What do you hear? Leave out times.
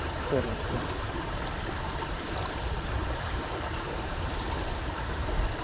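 Steady rushing of fast-flowing river current.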